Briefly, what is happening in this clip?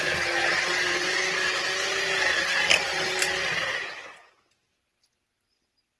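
A few light clicks of a hand pepper mill grinding.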